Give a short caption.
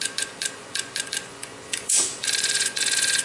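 Sharp clicks, one after another, from the trigger and firing solenoid of a PolarStar-converted airsoft rifle being worked dry.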